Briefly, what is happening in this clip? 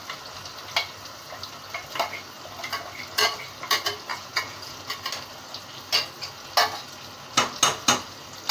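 Onion-cashew-sesame paste sizzling as it goes into hot oil in a kadhai, with a spoon scraping it out of a cup and clicking against the rim many times at an irregular pace.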